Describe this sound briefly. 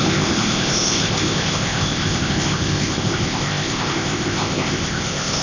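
An engine idling steadily: a low, even hum with a fast regular pulse.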